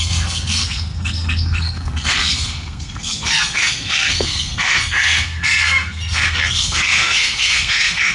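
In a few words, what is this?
birds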